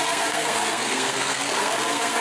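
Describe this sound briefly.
Engines of several demolition derby cars revving, their pitch rising and falling as they drive and push at one another.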